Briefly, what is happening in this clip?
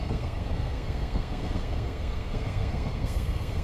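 JR Freight EH500 electric locomotive arriving with a long container freight train. The flat wagons roll past in a steady heavy rumble with the clickety-clack of wheels over rail joints.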